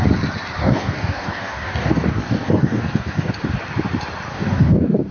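Wind buffeting a phone's microphone in irregular low gusts over a steady outdoor hiss, heaviest near the end.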